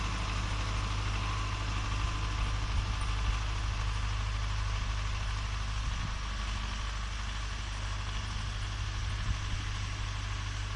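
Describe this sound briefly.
Tractor engine running steadily while pulling a plough, getting quieter as the tractor drives away.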